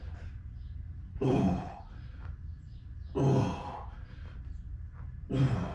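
A man's forceful, grunting exhales with each rep of bodyweight dips: three loud breaths about two seconds apart, each fading quickly.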